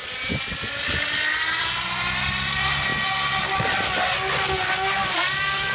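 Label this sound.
RC helicopter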